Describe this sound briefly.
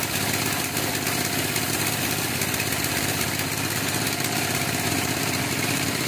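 Large band sawmill running with a steady mechanical drone, its blade sawing a log into slabs.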